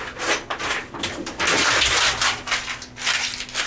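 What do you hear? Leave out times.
Handling noise on a table.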